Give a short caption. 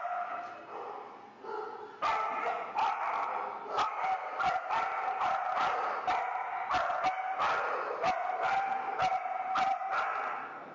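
Dogs barking and yipping in quick, overlapping barks while playing.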